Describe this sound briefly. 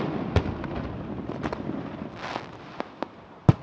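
Scarsella aerial fireworks display.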